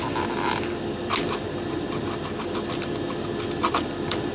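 A hand-held hobby blade cutting and scraping into the plywood battery tray inside a fibreglass glider fuselage: faint scraping, then a few sharp clicks, three of them standing out. A steady hum with a low fixed tone runs underneath.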